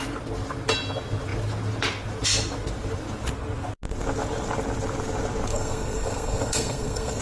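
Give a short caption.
Pasta water at a rolling boil in a stainless steel pot, bubbling steadily.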